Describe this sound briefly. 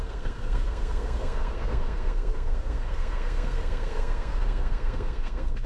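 Off-road vehicle crawling over a bumpy dirt trail: a steady low rumble of engine and tyres.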